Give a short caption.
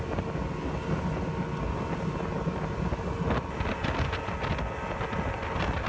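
Center-console boat running on plane under a Yamaha 300 HPDI two-stroke V6 outboard, with heavy wind buffeting on the microphone and water rushing past the hull.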